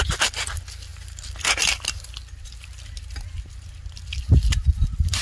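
Ash-coated hands scraping and squishing the slimy scales of a live striped snakehead fish, rubbing the wood ash in to strip off its slime. The scraping comes in scattered scratchy strokes and grows denser and louder about four and a half seconds in.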